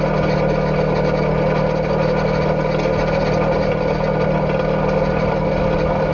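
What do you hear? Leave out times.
Polaris RZR XP 1000 side-by-side's parallel-twin engine running steadily while the vehicle drives along a gravel dirt road, the drone holding an even pitch and level throughout.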